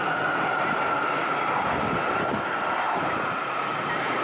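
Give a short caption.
Airbus A330-343's Rolls-Royce Trent 700 jet engines running as the airliner rolls out on the runway after landing, a steady high whine over a broad rumble. Gusty wind buffets the microphone.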